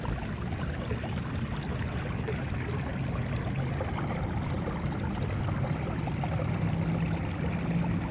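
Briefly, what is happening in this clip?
Shallow water running over pavement and down a narrow grassy channel.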